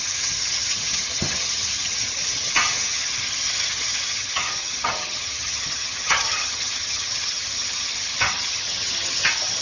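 Frozen shrimp sizzling in oil on a hot Blackstone flat-top griddle, the sizzle starting suddenly and loudly as they are dumped on. A metal spatula scrapes and clicks against the steel surface every second or so as the shrimp are spread and turned.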